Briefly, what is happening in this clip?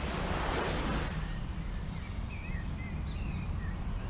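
Waves breaking and washing up a shingle beach.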